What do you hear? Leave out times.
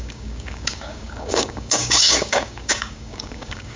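Close-up chewing and biting on seafood-boil shellfish: scattered wet clicks and crunches, some in quick clusters.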